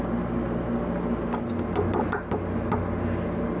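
Fingers tapping the back of a sheet of cardstock held over a plastic tub, knocking the excess clear embossing powder off: several sharp taps from about one and a half to three seconds in, over a steady hum.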